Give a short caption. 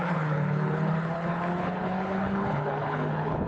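Two Toyota pickup trucks launching off a drag-strip start line together and accelerating hard, their engines rising in pitch through the gears.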